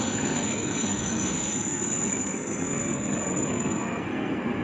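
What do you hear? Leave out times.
Container freight train approaching and running through the station.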